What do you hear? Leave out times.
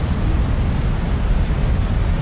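Steady rushing noise of water pouring over river cascades, with a low, uneven rumble of wind on the microphone.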